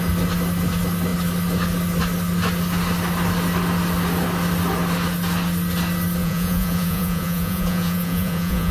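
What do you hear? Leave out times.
Carpet cleaning machine running steadily: a constant low hum under a strong hiss.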